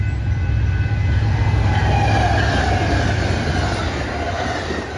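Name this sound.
passenger train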